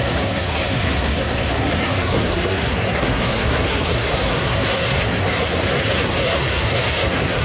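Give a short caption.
BNSF double-stack intermodal freight train's well cars rolling past close by: a loud, steady rumble of steel wheels on rail.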